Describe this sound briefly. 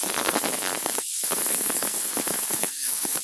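Bosch angle grinder's disc grinding into a steel rod.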